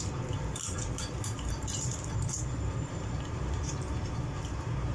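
Eating sounds of shrimp eaten by hand: scattered small clicks and smacks of chewing and of fingers picking at the plate, over a low steady hum.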